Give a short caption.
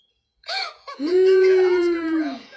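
A woman stifling laughter: a few short puffs of breath.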